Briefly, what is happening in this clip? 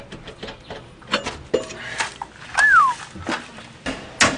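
Metal work on a vehicle's rear drum brake and axle: light tool clicks and clanks.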